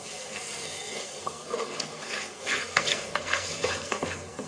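Wooden spatula stirring and scraping a thick spice paste around a steel kadhai, in repeated strokes that come thickest in the second half. The paste sizzles low as it fries in oil.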